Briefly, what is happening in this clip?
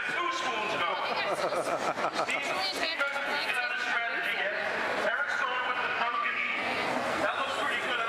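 A man's voice amplified through a handheld megaphone, buzzy and hard to make out.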